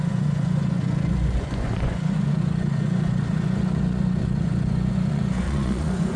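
Engine of a moving road vehicle running at a steady speed, a steady hum with wind and road noise over it; it wavers and dips briefly about one and a half seconds in.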